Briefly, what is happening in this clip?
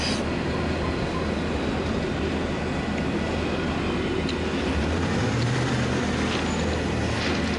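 City street traffic.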